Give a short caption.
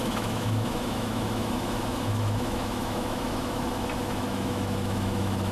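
Toyota JZX100 Tourer V's 2.5-litre turbocharged straight-six (1JZ-GTE) running under load, heard from inside the cabin.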